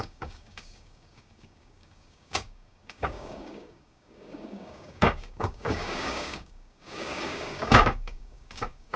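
Drawers under a bed platform being pulled out and pushed shut on metal drawer slides, the runners rolling with a rushing sound several times. Sharp knocks and clicks come as the drawer fronts close against the frame and the latches catch, the loudest about 7.5 seconds in.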